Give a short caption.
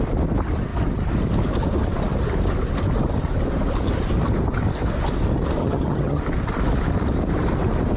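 Wind buffeting the microphone with a steady low rumble, over sea water washing against the rocks of a jetty.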